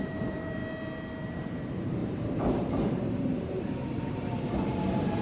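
Kintetsu electric train pulling into the station over a running rumble. Its traction motors whine, and the whine falls slowly in pitch through the second half as it brakes. A wheel knocks over a rail joint about halfway through.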